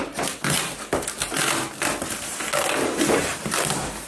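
Cardboard box being opened by hand: packing tape pulled off and cardboard flaps pushed back, a run of irregular crackling, scraping and rustling noises.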